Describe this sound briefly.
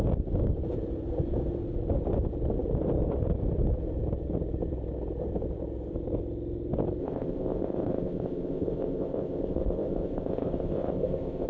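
Honda NC700's parallel-twin engine running steadily at low speed while the motorcycle rides over loose gravel, with scattered clicks of stones under the tyres and wind rumbling on the microphone.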